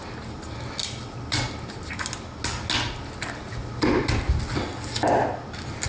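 A cleaver chopping through a whole raw chicken and knocking on a wooden cutting board: about nine sharp, irregular chops as the bird is split in half.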